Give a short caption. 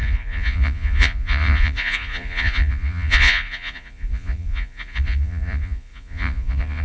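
Dog sled travelling over packed snow.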